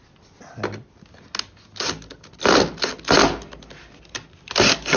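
Several short scraping and knocking bursts as a scrap-wood zero-clearance insert is handled and seated in the table saw's throat around the blade. The loudest two come about halfway through.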